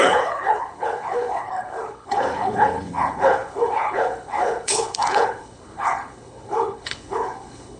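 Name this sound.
dog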